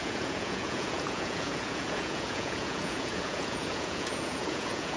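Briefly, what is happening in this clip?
Shallow, rocky mountain creek rushing over stones, a steady, unbroken rush of water.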